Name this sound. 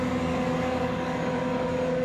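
shovel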